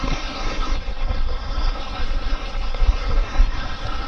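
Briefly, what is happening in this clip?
Gulfstream G550 business jet's twin Rolls-Royce BR710 turbofans running steadily: a continuous jet noise with a steady high whine over a low, fluttering rumble.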